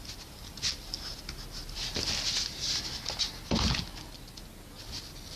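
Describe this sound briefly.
Masking tape crinkling and rustling on a wooden canvas frame as it is pressed down and trimmed with dull scissors that struggle to cut. Short snips and clicks come through.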